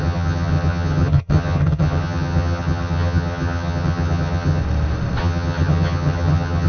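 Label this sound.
rumble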